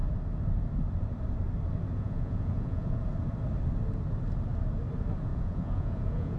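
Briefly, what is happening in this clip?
Car driving slowly, heard from inside: a steady low rumble of engine and road noise.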